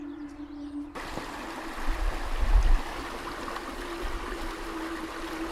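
Steady rush of flowing water, like a stream, starting abruptly about half a second in, with a low steady held tone running underneath and a few low rumbles around one and a half to two and a half seconds in.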